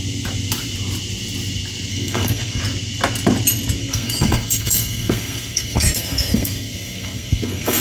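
A faint, steady chorus of insects, with scattered light clicks, snaps and leaf rustles, thickest in the middle, from someone climbing through the tree's branches.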